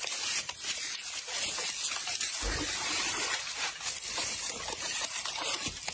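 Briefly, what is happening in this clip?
Hands rustling and crinkling packing material, shredded paper filler and plastic bubble wrap.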